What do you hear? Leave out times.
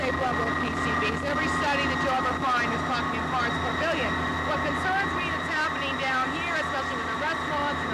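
A woman talking over a loud, steady machine drone made of several constant hum tones that never lets up.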